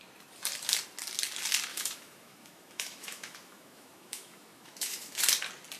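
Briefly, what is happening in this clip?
Clear plastic wrapper of a polvorón shortbread cookie crinkling in several short bouts as it is handled and opened.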